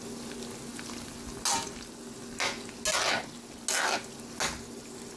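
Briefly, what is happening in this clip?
Fish balls and kikiam frying in oil in a metal wok, a faint sizzle under a steady low hum. A metal spatula scrapes and clanks against the wok about a dozen times at uneven intervals as the pieces are turned.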